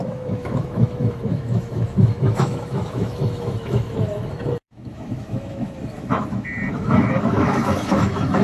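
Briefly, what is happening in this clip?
JCB 3DX backhoe loader's diesel engine running under load with a steady whine while the backhoe bucket digs into a pile of broken stone, the rocks knocking and clattering.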